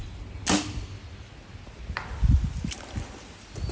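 Compound bow shot: one sharp snap of the string and limbs on release, a heavy arrow leaving the bow about half a second in. A faint distant thwack about a second and a half later is the arrow striking the cardboard target far downrange.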